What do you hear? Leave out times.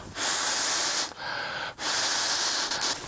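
A man blowing up an inflatable sleeping pad by mouth: two long, hard blows into the valve with a breath between.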